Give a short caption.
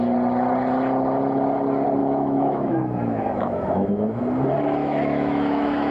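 Off-road pickup's engine revving under load while driving through a deep mud pit.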